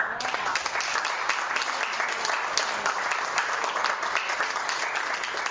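Audience applause: dense, steady clapping from a club crowd that starts suddenly a moment in, as soon as the band's final chord has died away.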